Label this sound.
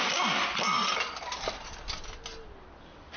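impact wrench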